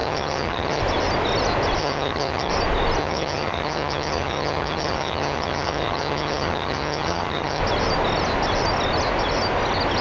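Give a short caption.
Distant Airbus A320 jet engines running steadily as the airliner taxis, a constant rushing rumble with slight swells. Dense high-pitched chirping runs over it throughout.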